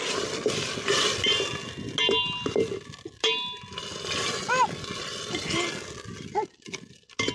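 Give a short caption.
A metal ladle stirring meat and masala in an aluminium cooking pot, with irregular clinks and scrapes against the pot's sides over the low sizzle of the simmering curry.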